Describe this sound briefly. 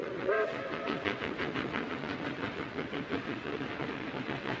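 A narrow-gauge steam locomotive's chime whistle blows three long blasts, its chord bending slightly in pitch.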